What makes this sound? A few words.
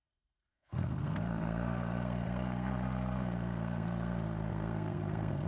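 brush cutter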